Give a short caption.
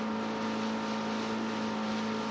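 Outboard motor running at a steady throttle, a constant droning hum with a wash of water and wind noise.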